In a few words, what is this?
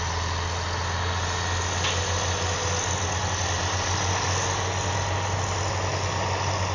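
dump truck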